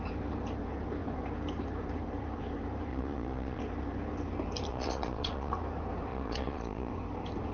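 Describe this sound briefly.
A person chewing steamed tilapia eaten by hand, with scattered small mouth clicks and smacks over a steady low hum and hiss.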